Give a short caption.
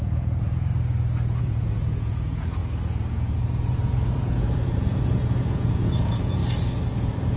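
Car engine and road noise while driving: a steady, unbroken low drone.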